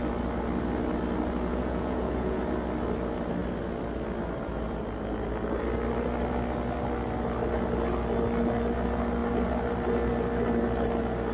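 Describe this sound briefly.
Small camera drone's propellers whirring steadily in flight.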